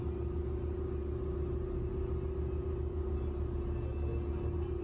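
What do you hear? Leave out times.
Dive boat's engine running steadily, heard inside the cabin as a constant low drone with a steady mid-pitched hum over it.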